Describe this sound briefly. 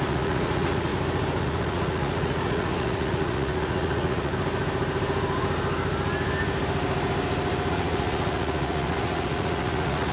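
Steady hum and hiss of a Tormach PCNC 1100 CNC mill running.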